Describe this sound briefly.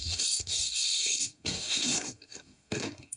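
Rustling and crinkling as items are handled and sorted from a box of jewelry.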